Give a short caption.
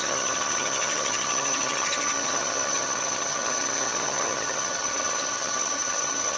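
Hafco HM-54GV milling machine running with an end mill side-cutting an aluminium block: a steady high-pitched whine and squeal.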